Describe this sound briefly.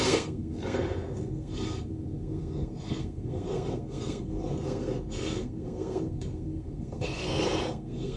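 A person's breaths and short puffs of air, faint and irregular.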